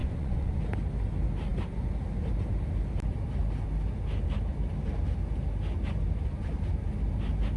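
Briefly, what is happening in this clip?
Gusty snow-squall wind buffeting the microphone, a loud, steady low rumble.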